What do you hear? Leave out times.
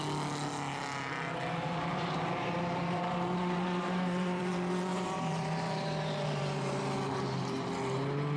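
Hornet-class race car engines running hard around a dirt oval, their pitch rising and falling over and over as the cars accelerate out of the turns and lift going in.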